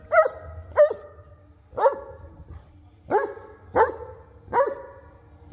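Newfoundland dog barking seven times, about once a second, each bark rising and then falling in pitch. She is barking at another dog to get him to play.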